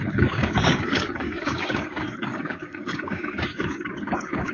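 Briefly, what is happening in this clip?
Small fishing boat's inboard engine idling with a steady low rumble, its level wavering throughout.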